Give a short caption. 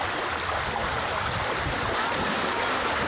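A steady wash of small sea waves lapping and breaking in shallow water, with wind buffeting the microphone.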